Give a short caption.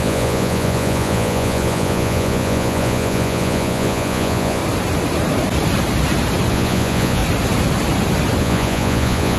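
Steady, loud rush of white water from a cascade of overflowing lake water running close beside and under a wooden boardwalk.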